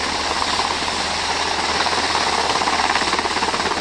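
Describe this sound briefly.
UH-60 Black Hawk helicopter hovering close by: a loud, steady mix of rapid rotor chop and engine noise.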